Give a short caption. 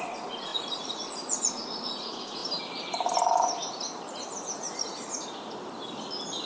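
Great spotted woodpecker drumming.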